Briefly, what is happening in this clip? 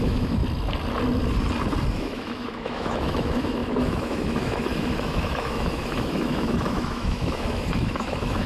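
Pivot Trail 429 mountain bike riding a rocky dirt singletrack: wind buffeting the handlebar camera's microphone over the rumble of tyres on dirt and rock, with a few sharp knocks as the bike hits rocks.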